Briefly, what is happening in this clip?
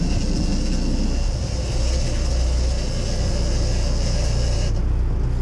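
Sport-fishing boat's engines running with a steady low drone.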